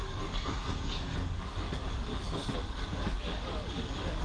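Railway carriage running at speed on the track, heard from inside: a steady low rumble of wheels on rails with occasional faint clicks over the rail joints.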